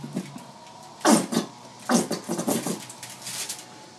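Squeeze bottle of barbecue sauce being squirted in four short bursts, about a second apart.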